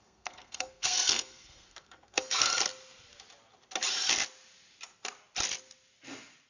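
Cordless power driver running in three short bursts of about half a second, then two shorter ones, spinning bolts on the scarifier's side plate. Sharp metal clicks of the socket and bolts fall between the bursts.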